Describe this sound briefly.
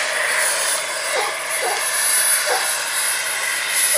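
Turbine-powered giant RC Bell 412 scale model helicopter in flight: the small gas turbine's steady high whine and a lower steady tone over the rotor noise, which sweeps as the helicopter passes.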